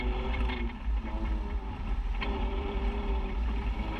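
Engine of a side-by-side UTV running steadily under way through grass, heard from on board, with a heavy low rumble and a note that wavers slightly.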